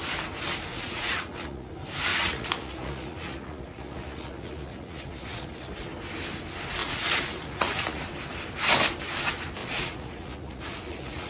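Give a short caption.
Fabric rustling and rubbing as a silk necktie is slid and pulled through a knot against a shirt collar, in many short soft strokes.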